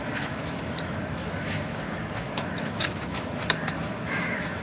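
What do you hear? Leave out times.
Scattered light metallic clicks and clinks of small bolts being handled, set into their holes and started by hand in the TVS Wego scooter's final-drive gear case cover.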